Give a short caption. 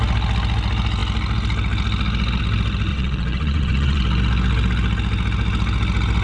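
Mercedes-AMG GT R's twin-turbo V8 through an aftermarket Fi Exhaust, idling and running at low revs with a deep, steady note.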